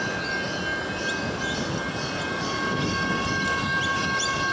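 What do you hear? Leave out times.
Adelaide Metro 4000-series electric train running away along the track, with a steady high whine over rail noise.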